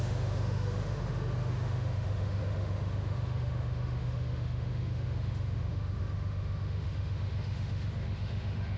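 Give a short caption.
CSX diesel freight locomotives passing close by with their engines working, a loud steady low rumble.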